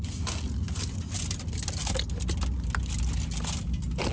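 Water poured from a plastic bottle pattering onto fish in an aluminium foil packet, then the foil crinkling as it is handled, over a steady low rumble.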